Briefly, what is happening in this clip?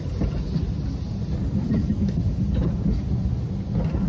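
Railway passenger coaches rolling past close by: a steady low rumble of wheels on rails, with irregular clicks as the wheels pass over the rail joints.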